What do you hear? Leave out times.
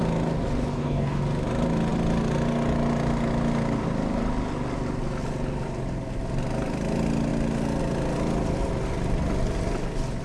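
Boat engine running steadily under way, with the hum of the hull moving through the water.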